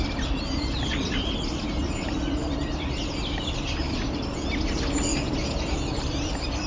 morning chorus near the lake with distant traffic sounds